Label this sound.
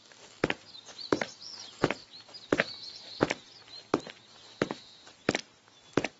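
footsteps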